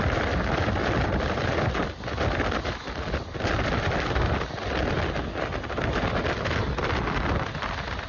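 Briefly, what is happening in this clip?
Strong gusty wind buffeting the microphone: a heavy, uneven low rumble that swells and drops in surges.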